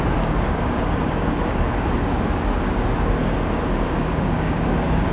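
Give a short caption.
Transport for Wales Class 175 diesel multiple unit running slowly towards the listener, its diesel engines giving a steady low hum over the general running noise.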